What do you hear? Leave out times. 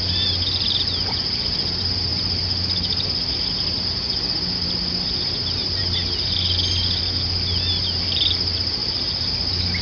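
Steady, high-pitched insect chorus, crickets or cicadas, with scattered short bird chirps over it and a low hum underneath.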